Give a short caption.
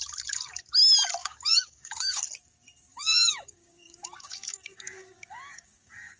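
A very young kitten mewing over and over in short, high cries that arch up and down in pitch while it is held and washed in a basin of water. Water splashes and drips between the cries.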